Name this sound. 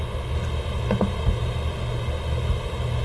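computer clicks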